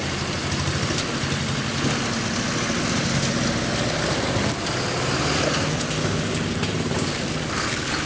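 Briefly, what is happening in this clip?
Road traffic crawling over a broken, potholed road: engines of a pickup truck, cars, a minibus and a large bus passing slowly and close by, in a steady mix of engine running and tyre noise.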